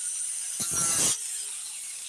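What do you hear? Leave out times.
Cordless angle grinder with a sanding disc whining at speed, with about five short, louder bursts of grinding as the disc is pressed into the boat's fiberglass hull bottom to open up hollow voids in the laminate.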